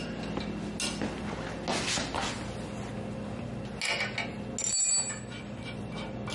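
Steel hydraulic fittings and hand tools clinking and tapping against the steel frame of a QuickJack lift as the fittings are fitted to the cylinder ports: scattered light knocks, with two sharper metallic clinks that ring briefly about three and a half and four and a half seconds in. A steady low hum runs underneath.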